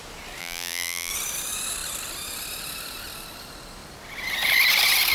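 Radio-controlled toy car's electric motor whining, rising in pitch as it speeds away, then a louder, rougher whir from about four and a half seconds in.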